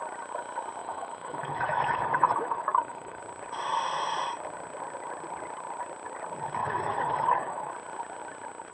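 Scuba breathing through a regulator underwater: a rush of exhaled bubbles about one and a half seconds in, a short hiss of inhalation around four seconds, and another burst of exhaled bubbles around seven seconds.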